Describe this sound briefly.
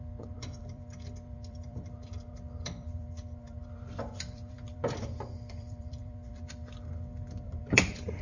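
Scattered small metallic clicks and taps of hand tools working the retaining clip on a UTV's shifter linkage.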